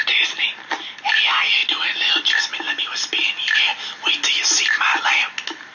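A man whispering in short phrases.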